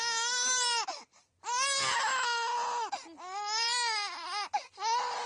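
Baby crying in about four long, loud wails with short gasping breaks between them: a hungry cry while waiting for a bottle.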